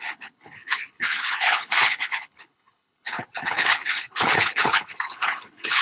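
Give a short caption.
Paper being handled and rubbed on a craft desk: irregular rustling and shuffling.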